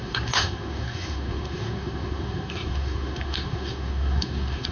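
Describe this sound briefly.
Hard plastic parts of a miniature toy kitchen handled and snapped together, giving sharp clicks.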